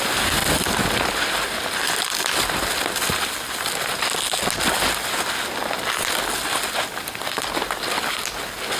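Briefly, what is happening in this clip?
Dry spruce twigs being snapped off by hand.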